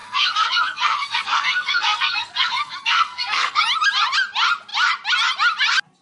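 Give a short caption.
A litter of young puppies yipping and whining all together.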